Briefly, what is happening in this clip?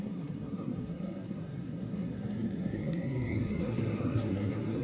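Airbus A320-214's CFM56 jet engines spooling up to takeoff thrust, heard from inside the cabin.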